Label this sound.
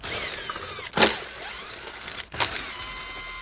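cordless drill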